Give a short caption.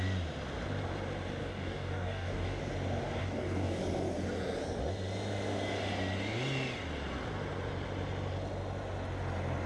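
Kawasaki ZXR400 inline-four motorcycle engine running at low speed as the bike is ridden.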